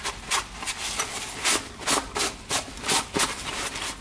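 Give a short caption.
Toolkit case wiped with a paper shop towel in gloved hands.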